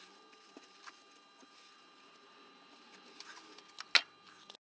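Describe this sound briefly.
Small clicks and light knocks from a steel rod and a metal ring being handled in a bench vise.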